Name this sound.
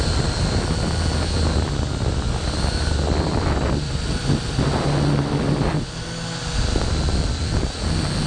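drone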